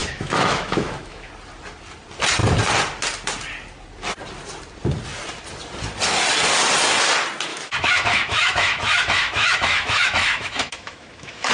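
Handling noises as a heavy transfer case is moved out of its packing and across cardboard on the floor: irregular scraping and rustling with a few knocks. The longest scrape comes about six seconds in.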